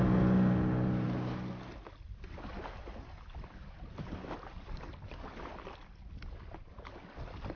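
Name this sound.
wind noise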